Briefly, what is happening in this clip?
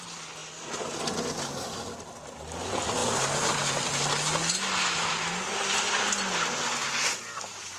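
Car engine revved hard as the car slides on loose gravel, with tyres churning and spraying stones. The engine note holds high, drops briefly, climbs again.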